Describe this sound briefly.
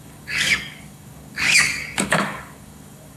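Small handling noises at a wooden worktable as a key is inspected and a file taken up.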